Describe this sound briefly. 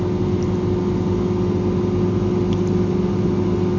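Microwave oven being started: one keypad beep.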